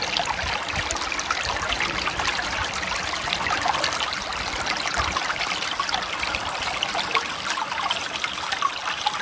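Shallow stream of clear water trickling over rocks and stones: a steady, faint babble of small splashes.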